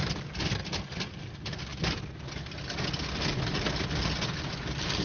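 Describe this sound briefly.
Small car driving along a dirt road: its engine and the rumble of tyres on loose dirt, with scattered clicks of grit and gravel. Wind noise hits the microphone held outside the car.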